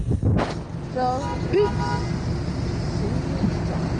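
Two short, high-pitched voice calls about a second in, over steady outdoor background noise.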